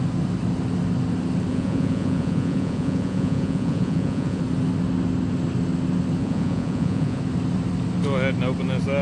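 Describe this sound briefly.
John Deere excavator's diesel engine and hydraulics running under load while digging.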